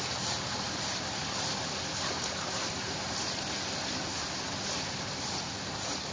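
Small stream of water running and trickling through a stone channel, a steady rushing noise, with a steady low hum underneath.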